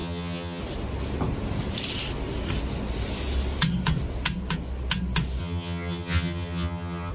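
Ratchet torque wrench clicking on a differential oil filler plug, about six sharp clicks over a second and a half midway as the plug is tightened to 15 Nm. A low steady hum underneath.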